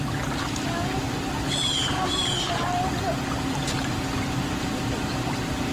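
Swimming-pool water lapping and sloshing softly around a child floating on their back in a life vest, over a steady hum. Two short, high, falling chirps sound close together a little over one and a half seconds in.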